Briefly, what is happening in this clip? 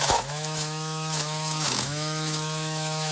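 Hart 40V cordless string trimmer's electric motor running with a steady high whine.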